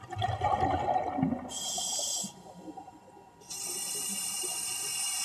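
Scuba diver's breathing in underwater footage: a second of bubbling rumble, then two sharp-edged hissing breaths through the regulator, a short one and then one of about two seconds.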